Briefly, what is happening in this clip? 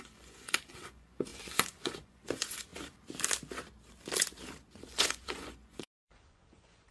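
Slime being pressed and squished by hand, crackling and popping in quick runs of clicks.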